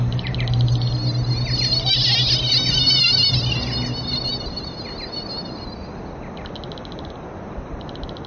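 Insect chirping in short, evenly repeated trills, over a low steady hum that fades out about halfway through. About two and a half seconds in there is a louder burst of dense, warbling high chirps.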